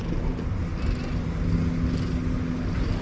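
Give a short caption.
White cat purring as its head is stroked, with a steady low hum underneath.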